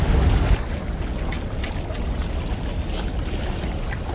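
Low, steady rumble of wind buffeting the microphone, a little stronger in the first second, with small waves lapping against the rocks of the jetty.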